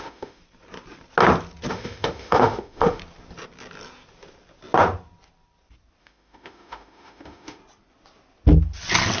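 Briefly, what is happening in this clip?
Handling noises at a workbench: gloved hands knock and set down scrap and plastic tubs with sharp clicks and knocks.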